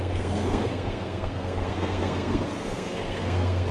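Calm sea washing against a rocky shore, a steady noise with a constant low rumble under it, and a few faint clicks from handling near the end.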